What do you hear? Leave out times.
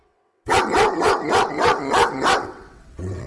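Two short gliding calls.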